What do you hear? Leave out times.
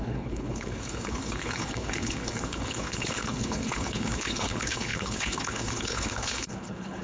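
Eggs frying in hot oil in a pan.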